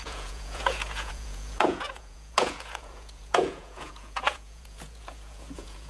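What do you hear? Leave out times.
A large knife chopping into green bamboo poles: sharp, irregularly spaced knocks of the blade on the wood, some in quick runs of two or three.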